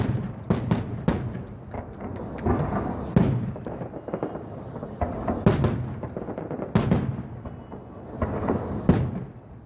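Aerial fireworks display: a rapid, unbroken series of shell bursts, sharp bangs and crackles one after another, each echoing after it.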